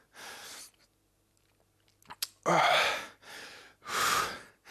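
A man breathing hard through an isometric arm press, short forceful exhales close to a headset microphone. A quiet pause of about two seconds and a small click come before the loudest breath, after which the breaths follow every second or so.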